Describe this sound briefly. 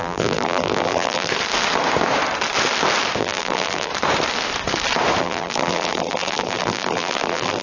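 Black Panther 'Beach Bangers' 296-shot firework cake firing in rapid succession: a continuous barrage of shots launching and bursting, some bursting into crackle.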